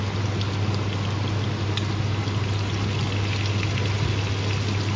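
Chopped onion and garlic sizzling and crackling in hot oil in a frying pan, over the steady low hum of a kitchen extractor hood fan.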